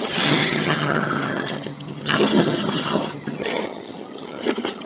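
Close-miked eating sounds: wet chewing and smacking as chicken meat is bitten and pulled off a drumstick, in two louder stretches with a few sharp mouth clicks near the end.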